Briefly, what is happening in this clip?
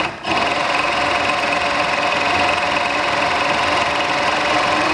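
Industrial four-thread overlock machine (serger) running at speed, overcasting a fabric edge.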